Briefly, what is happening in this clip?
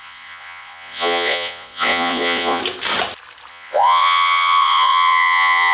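Liquid splashing into a toilet bowl in three short spurts.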